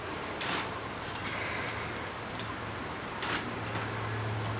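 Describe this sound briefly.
Ratchet wrench clicking on the oil bypass cap bolt as it is torqued down.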